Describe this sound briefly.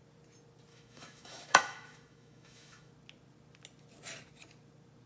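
A metal slotted spatula scraping and clinking against a glass baking dish in several bursts as enchiladas are lifted out. Later come single sharp clicks.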